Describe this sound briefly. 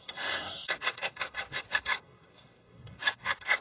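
A hand file rasping across the edge of a leaf-spring steel knife blank held in a vise, in a long run of back-and-forth strokes.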